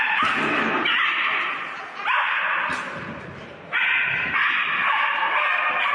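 A small dog yapping and barking at a high pitch, almost without a break.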